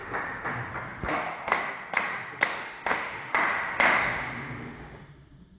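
Table tennis ball bounced again and again on the table, sharp clicks at a steady rate of about two a second that stop about three and a half seconds in.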